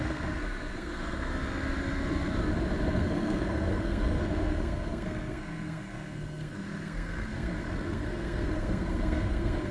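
Motorcycle travelling at road speed: a steady rumble of wind and road noise over the microphone, with the engine's note drifting up and down underneath.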